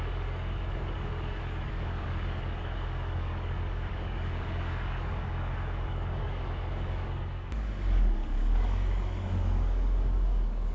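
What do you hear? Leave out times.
Motorcycle riding through town streets: engine running under road and wind noise.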